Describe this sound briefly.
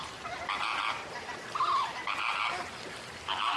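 A flock of flamingos honking.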